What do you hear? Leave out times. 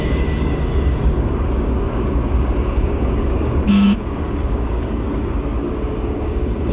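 Steady engine and road rumble heard from inside a car driving in city traffic.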